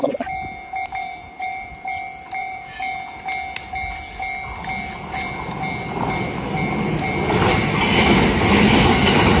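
Railway level-crossing warning bell ringing in an even repeating beat of two tones, just under two strokes a second. A train passes through meanwhile: its rumble and clatter build from about halfway and are loudest near the end.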